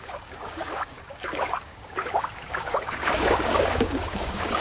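Water splashing and sloshing in the shallows, quieter at first and louder for the last couple of seconds, with a low rumble underneath.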